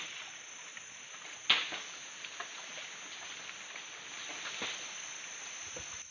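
Splashing and squelching of hands working through shallow muddy water, with scattered clicks and one sharp knock about two seconds in. A steady high-pitched tone runs underneath.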